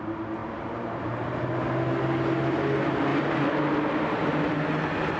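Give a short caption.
PKP Intercity EU07 electric locomotive hauling a TLK passenger train through a station: it approaches with a rising rumble of wheels on rail and a faint hum.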